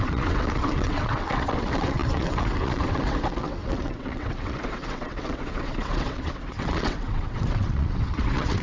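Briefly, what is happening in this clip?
Specialized Kenevo SL S-Works e-mountain bike riding fast down a dirt trail: tyres rumbling and crunching over dirt and roots, the bike rattling and clicking over bumps, with wind buffeting the microphone.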